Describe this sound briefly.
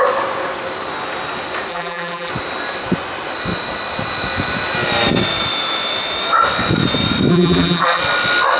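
Blade mCP X V2 micro RC helicopter's electric motors and rotors whining steadily overhead, the pitch dipping and recovering now and then as it manoeuvres.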